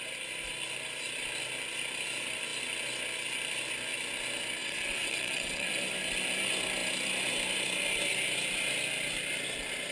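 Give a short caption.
Portable drum concrete mixer running steadily, churning a batch of concrete mix for curb extrusion.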